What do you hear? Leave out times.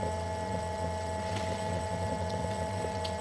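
Steady electrical mains hum with a few faint ticks.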